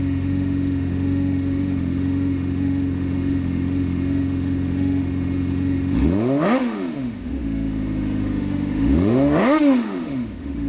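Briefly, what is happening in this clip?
2015 Suzuki GSX-R600's 599cc inline-four running through an M4 aftermarket exhaust, idling steadily.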